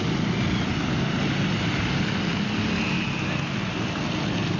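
Steady low rumble of motorcycle engines riding through shallow floodwater on a waterlogged road, with a brief break just before the end.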